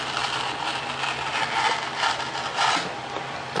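A hobby knife blade cutting through a foam wing: an uneven scratchy rasp that swells and fades with the strokes of the blade, with a sharp click about three seconds in.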